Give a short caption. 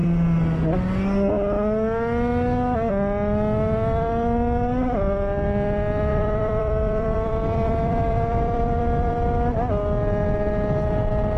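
Yamaha DT's single-cylinder two-stroke engine, fitted with a new cylinder and an AC Dev exhaust, pulling hard under acceleration.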